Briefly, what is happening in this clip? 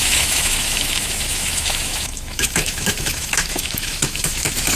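Sliced onions, bay leaves and dried red chillies sizzling in hot oil in an iron kadhai, with many sharp clicks and scrapes of the spatula as they are stirred; the sizzle slowly dies down.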